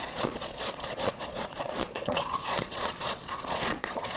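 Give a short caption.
Frost ice being bitten and chewed, close to the microphone: continuous fine crunching.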